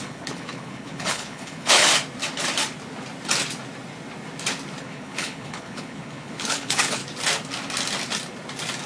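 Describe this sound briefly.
Thin plastic carrier bag crinkling in irregular bursts as a Siberian cat paws at it and treads on it.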